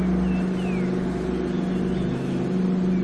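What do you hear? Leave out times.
A steady low droning hum.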